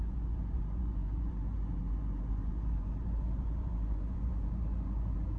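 A vehicle driving along a road: a steady engine drone under a heavy low rumble of wind and road noise, with no change through the stretch.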